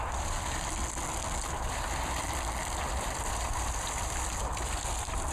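Jet of water from a hose hissing steadily and splattering on the grass and into a paddling pool, with crackly spatters as a dog snaps at the stream.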